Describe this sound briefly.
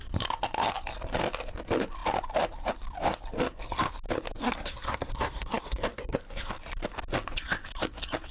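Close-miked crunching and chewing of hard, frost-covered freezer ice: a dense, continuous run of crisp crunches as the ice is bitten and ground between the teeth.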